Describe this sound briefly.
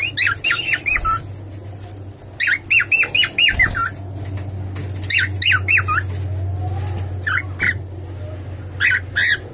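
Cockatiel singing.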